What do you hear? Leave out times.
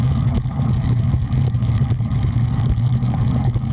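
Wind buffeting a bike-mounted GoPro's microphone while riding in a road-race bunch at racing speed: a loud, steady low rumble.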